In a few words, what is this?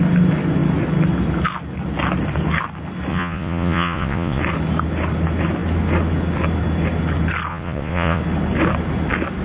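chewing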